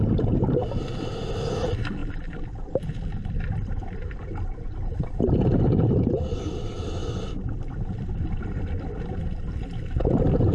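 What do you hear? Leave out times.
Scuba diver breathing through a regulator underwater.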